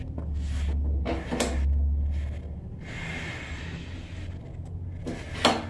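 A go-kart clutch being slid by hand onto an engine's output shaft over a long key: metal scraping and clunking, with a sharp click near the end.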